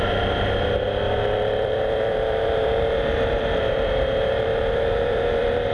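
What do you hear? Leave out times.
Triumph Speed Triple's three-cylinder engine running under way, its note rising and falling with the throttle, with wind rushing over the microphone.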